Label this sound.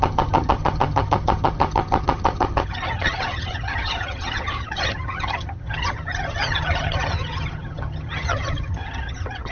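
chopping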